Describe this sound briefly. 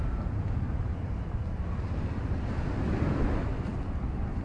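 Small waves breaking on a sandy beach.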